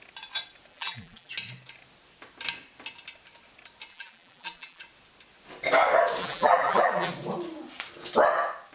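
Small brass blowtorch parts clicking and tapping against each other as they are handled and fitted back together. In the second half comes a louder, rough burst of sound lasting about three seconds, whose source is not clear.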